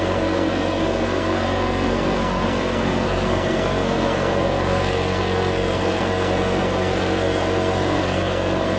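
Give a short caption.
Backpack leaf blower's engine running steadily at constant throttle, blowing debris off a lawn, with an even, unchanging pitch.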